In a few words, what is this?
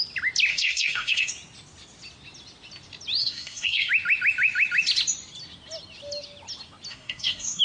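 bird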